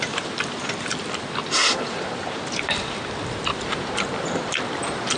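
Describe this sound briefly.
A person chewing a mouthful of noodles close to the microphone: soft wet mouth clicks and smacks.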